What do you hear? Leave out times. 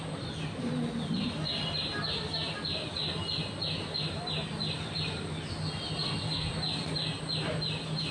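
A bird calling.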